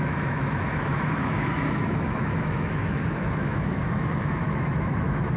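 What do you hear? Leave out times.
Steady road and engine rumble of a car driving along, heard inside its cabin.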